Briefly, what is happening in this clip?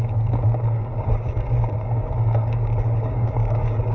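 Steady low rumble of wind buffeting and road vibration picked up by a handlebar-mounted GoPro Hero 4 on a moving bicycle. There are a few brief knocks from bumps in the path.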